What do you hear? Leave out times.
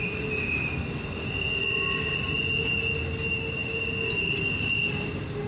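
Freight train cars rolling past over a steady rumble, with wheel squeal in several high tones that come and go and shift in pitch.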